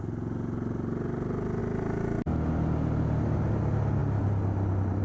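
On-board sound of a KTM 690 Duke's single-cylinder engine running steadily under way, with wind and road noise. About halfway through the sound drops out for a moment, then the engine runs on with a lower, stronger note.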